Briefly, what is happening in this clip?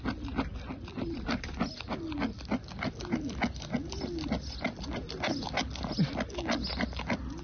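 Young goat chewing pieces of raw apple, with crisp, rhythmic crunches in two spells.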